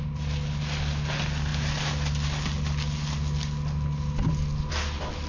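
Steady machinery hum of dairy milk-house equipment, with a few knocks or footsteps in the last second and a half.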